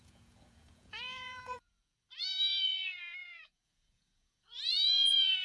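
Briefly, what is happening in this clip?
Young kittens meowing.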